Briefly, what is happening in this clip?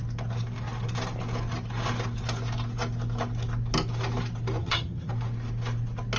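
Small rustling and scraping of a wire bundle being pushed by hand into the cavity of a hood's inner panel, with a few sharp clicks, two of them louder, over a steady low hum.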